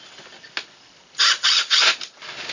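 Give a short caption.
Cordless impact driver driving screws into 2x2 lumber.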